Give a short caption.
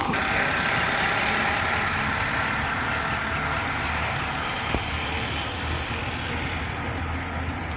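Steady road noise from traffic, with a vehicle going by, fading slowly.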